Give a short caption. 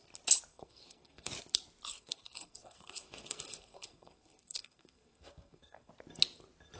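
Close-miked chewing of french fries: irregular wet mouth clicks and soft crunches.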